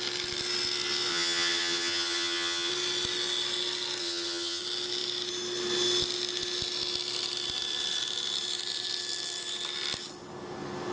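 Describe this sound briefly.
Table saw running and cutting a plywood panel, with a dust collector running.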